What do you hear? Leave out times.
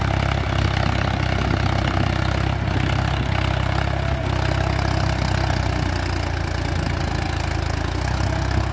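Swaraj 963 FE tractor's three-cylinder diesel engine running steadily under load while pulling a two-bottom reversible mouldboard plough through dry soil.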